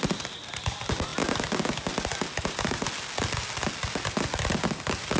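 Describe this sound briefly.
A malfunctioning fireworks display going off at close range.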